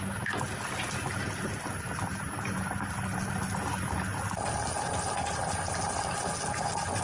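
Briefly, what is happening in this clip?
Thick nihari gravy simmering and bubbling in a stainless steel pot.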